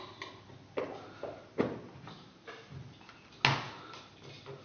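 Blue plastic lid being pressed and snapped shut on a plastic jug: a series of separate clicks and knocks, the loudest about three and a half seconds in.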